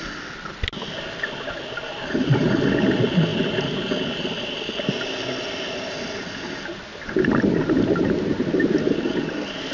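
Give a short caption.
A scuba diver's open-circuit regulator breathing.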